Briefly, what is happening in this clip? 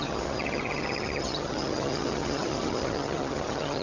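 Open-field ambience: a steady rush of wind with scattered short bird chirps and a faint continuous high trill.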